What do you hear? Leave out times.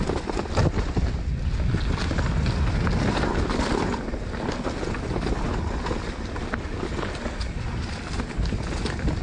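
Mountain bike riding down a dry woodland dirt trail: tyres rolling over dirt and leaves, with frequent knocks and rattles as the bike goes over bumps. Steady wind rushes over the microphone.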